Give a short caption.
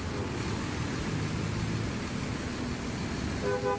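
A large bus engine idling amid passing traffic.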